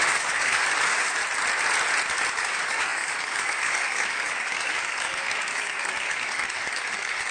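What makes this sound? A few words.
applause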